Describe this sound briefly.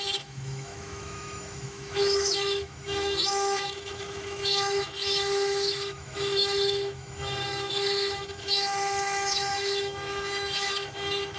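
CNC router spindle running with a steady whine while its engraving bit grinds into a stone slab.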